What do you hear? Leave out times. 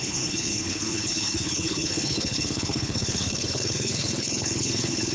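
A vehicle engine running close by with a low, pulsing rumble.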